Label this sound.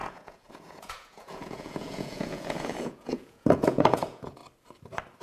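pencil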